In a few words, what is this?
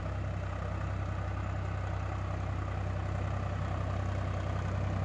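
truck engine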